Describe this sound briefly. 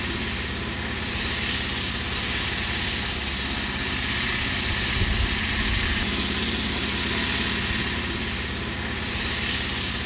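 Ex-Salzkammergut-Lokalbahn No. 12 narrow-gauge steam locomotive working toward the listener.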